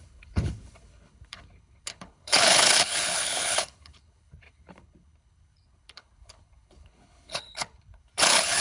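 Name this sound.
power tool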